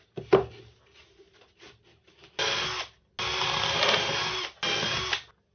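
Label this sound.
cordless drill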